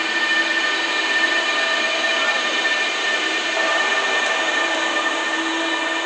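Electric locomotive (an E483 Bombardier TRAXX) rolling slowly past and moving away, with a steady whine of several high tones over the rumble of its wheels on the rails.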